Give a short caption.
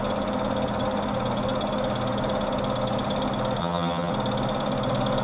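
Monarch lathe running steadily with its headstock gears whining while a high-speed steel tool bit takes a facing pass across a flange in the three-jaw chuck.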